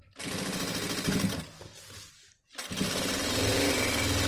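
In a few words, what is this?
sewing machine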